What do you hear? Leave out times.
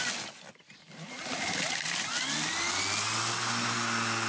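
Parkside PRMA 40-Li C1 40 V brushless cordless lawn mower, in turbo mode, running its blade at full speed.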